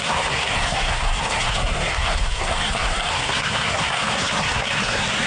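Water steadily trickling and splashing into a koi pond, with a low steady hum underneath.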